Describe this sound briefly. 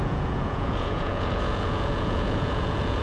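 Motorbike engine running steadily at riding speed, with wind and road rush on the camera's microphone.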